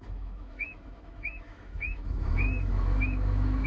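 Old Cummins diesel engine in a wheel loader cold-started: the starter cranks it for about two seconds, then it catches and runs on at a loud, steady idle. A short high chirp repeats about every two-thirds of a second throughout.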